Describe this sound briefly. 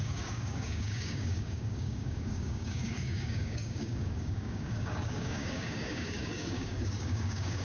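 Double-stack intermodal container train of well cars passing close by, a steady loud rumble and clatter of steel wheels on rail.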